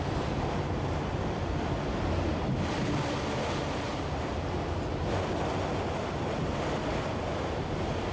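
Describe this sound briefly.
Freight train of autorack cars rolling past, with a steady, loud rolling noise of steel wheels on rail.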